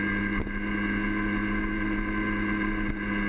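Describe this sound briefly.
Yamaha DT50M's 50 cc two-stroke single-cylinder engine running at a steady cruising speed, a constant droning tone.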